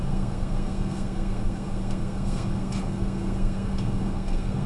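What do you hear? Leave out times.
Steady low room hum with a constant tone.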